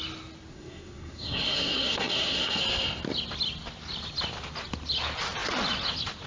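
Tennis ball being struck: several sharp pops of a racket hitting the ball and the ball bouncing on the clay, spread over a few seconds. A hissing rush of noise swells up with the first hits, in the first half.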